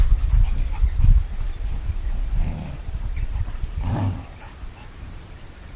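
An Irish Red and White Setter and an English Springer Spaniel play over a toy, with scuffling and one short dog vocal sound about four seconds in. A low rumble on the microphone fills the first two seconds.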